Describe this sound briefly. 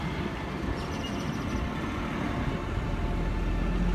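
Vehicle engine running steadily.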